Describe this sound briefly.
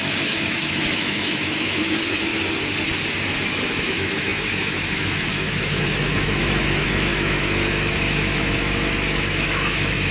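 Plastic crusher running and grinding plastic profiles: a loud, steady, dense grinding noise.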